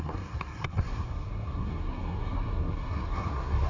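Jet boat running on open water, a steady low rumble with water rushing past the hull and wind noise on the microphone.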